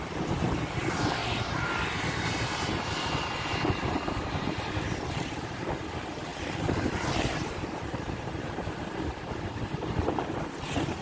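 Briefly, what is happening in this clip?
Steady road and wind noise from a moving vehicle, with louder swells several times as motorcycles pass close by.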